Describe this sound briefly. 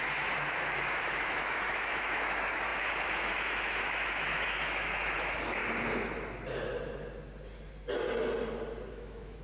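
Audience applauding.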